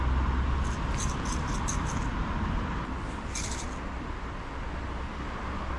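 Spinning reel being cranked to retrieve a lure after a cast. It gives short bursts of rattly clicking about half a second in, again near the middle and near the end, its gears rattling inside badly enough that the angler says a new reel is due. A steady low rumble runs underneath.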